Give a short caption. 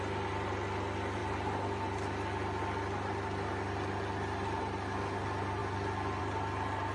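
Small flat-die feed pellet mill running steadily as it presses out pellets.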